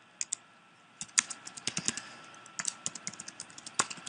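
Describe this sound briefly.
Typing on a computer keyboard: quick runs of keystrokes.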